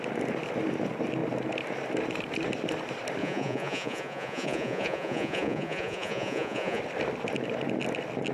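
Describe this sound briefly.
Studded 45NRTH Dillinger 5 fat-bike tire rolling over a packed snow trail, picked up through the bike's frame: sharp knocks and clicks over bumps.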